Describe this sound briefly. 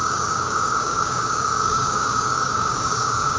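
Chorus of Brood X periodical cicadas: a steady, unbroken high-pitched drone from many insects calling at once, with a fainter, wavering higher buzz above it.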